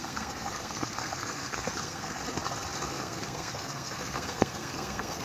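Steady outdoor background noise with one sharp click about three-quarters of the way through.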